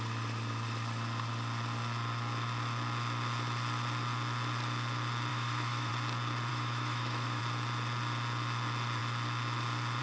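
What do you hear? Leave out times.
A road vehicle's engine running as it drives along.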